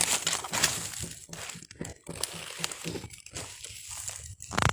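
Dry coconut husk and king-coconut shell pieces crackling and rustling as a stick prods and pushes through them, in an irregular run of short crunches.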